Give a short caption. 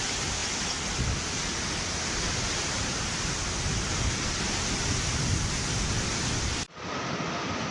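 Cyclone wind and heavy rain, wind buffeting the microphone in a steady rumbling rush of noise.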